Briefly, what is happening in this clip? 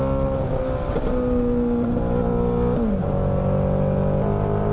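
Suzuki Hayabusa's inline-four engine running under way, its note slowly rising and falling as the throttle changes, with wind rush over the bike.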